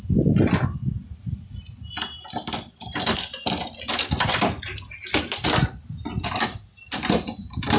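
Sharp metal clicks and clanks as an old iron padlock is worked open and taken off the hasp of a wooden pigeon-coop door, then the door is pulled open. A heavier handling bump comes about half a second in.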